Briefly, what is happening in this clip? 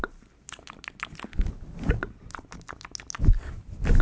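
Close-miked ASMR hand sounds.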